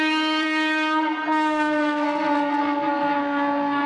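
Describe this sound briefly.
Horn of a modern ICF EMU local train blowing as the train approaches and passes.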